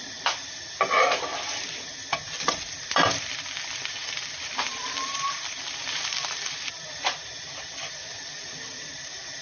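Burger bun halves toasting in a hot frying pan with a faint sizzle, and a metal turner clicking and clattering against the pan as the buns are flipped, the loudest clack about three seconds in.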